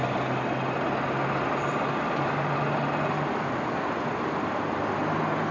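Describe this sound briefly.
Distant city traffic noise.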